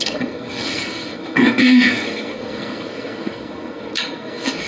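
Close-miked mouth sounds of a person chewing fatty red pork: scattered wet clicks and smacks. About one and a half seconds in comes a short, loud throat sound, a hum or throat clearing.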